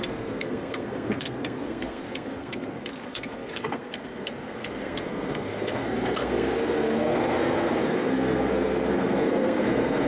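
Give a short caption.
Car engine and road noise heard from inside the cabin while driving, swelling and easing with speed.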